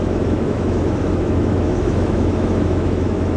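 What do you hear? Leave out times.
A 22-foot Lazy Daze motorhome cruising at highway speed, heard from inside the cab: a steady low rumble of engine and road noise.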